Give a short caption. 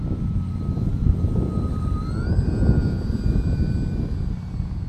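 Twin electric motors and propellers of an RC foam airplane whining in flight.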